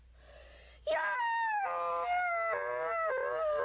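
A high-pitched voice crying out in long, wavering wails, its pitch sliding up and down, starting about a second in.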